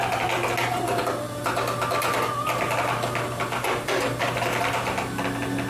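Rapid, irregular typing on the Tano Dragon's keyboard (an American-built Dragon 64), its short-travel, linear keys clicking lightly under both hands.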